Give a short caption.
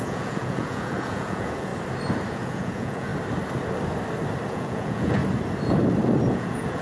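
Railway coach wheels running on the rails across a riveted steel bridge.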